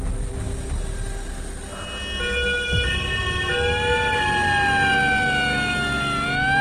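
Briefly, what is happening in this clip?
Ambulance siren wailing in two long cycles, each rising and dipping before a slow fall in pitch, over a low engine rumble.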